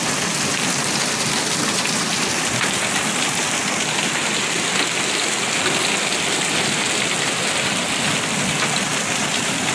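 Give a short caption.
Hail falling steadily, a dense patter of many small stones striking the pavement.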